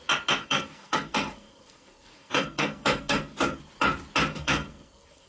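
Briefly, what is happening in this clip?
Bricklaying.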